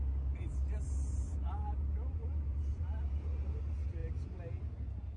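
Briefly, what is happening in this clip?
Auto-rickshaw's small engine running with a steady low rumble, heard from inside the open passenger cabin in traffic.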